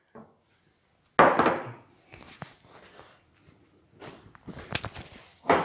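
Things being handled on a kitchen counter while baking: a louder knock-and-rustle about one and a half seconds in and another near the end, with light clicks and taps between.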